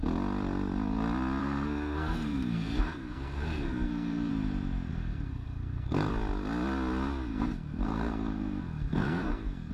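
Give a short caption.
Yamaha motocross bike engine heard from on board, its pitch rising and falling again and again as the throttle is opened and closed and gears are changed around the dirt track.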